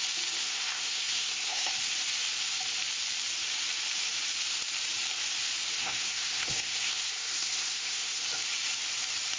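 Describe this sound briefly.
Crookneck squash and onion sizzling in olive oil in a frying pan over high heat while a spatula stirs them, with a couple of sharp clicks of the spatula against the pan.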